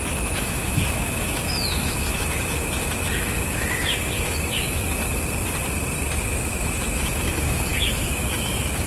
種瓜路, 桃米里 Puli Township - Bird sounds
Face to the woods, Bird sounds
Zoom H2n MS+XY
Nantou County, Taiwan, 5 May